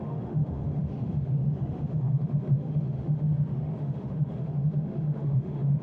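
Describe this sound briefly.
İzmir Metro train running between stations, heard from inside the passenger car: a steady, loud rumble with a low hum under it, the level wavering slightly.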